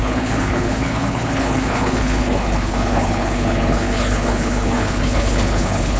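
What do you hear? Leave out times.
Hitachi long-reach excavator's diesel engine running steadily while the boom and bucket work, its pitch dipping slightly now and then under hydraulic load, with scattered short knocks from the machine.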